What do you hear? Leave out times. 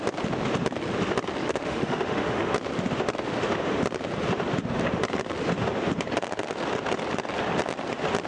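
Fireworks display.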